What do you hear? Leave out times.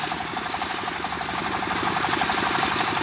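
Homemade circular sawmill running: its engine keeps up a steady, rhythmic chug while the large circular blade rips lengthwise through a mango log.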